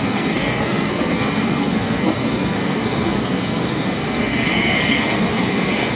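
Hurricane simulator booth's blowers running hard, a loud steady rush of wind as the machine drives the air at around 50 to 70 mph.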